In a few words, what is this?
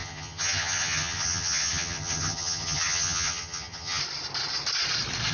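engine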